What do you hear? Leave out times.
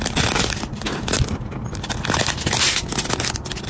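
Clear plastic packaging and small zip-lock bags being handled, crinkling and rustling in irregular bursts.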